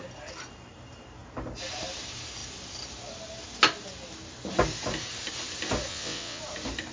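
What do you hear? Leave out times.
A wooden spatula stirring and scraping a thick mix of toasted biscuit crumbs and sweetened condensed milk in a nonstick kadai, with scattered knocks of the spatula on the pan.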